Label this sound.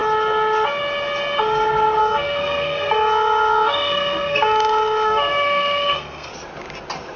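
siren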